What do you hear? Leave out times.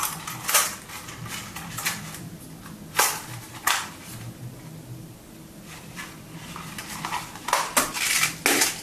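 Plastic clicks and knocks from a DJI Mini 3 Pro drone's body and folding arms being handled and swung open. They come in two bunches.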